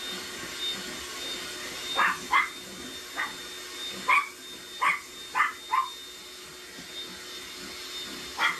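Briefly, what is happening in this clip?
Electric hand mixer whirring steadily as it beats egg whites while hot sugar syrup is drizzled in.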